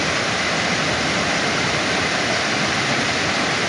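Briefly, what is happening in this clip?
Small forest stream cascading over rocks: a steady rush of water.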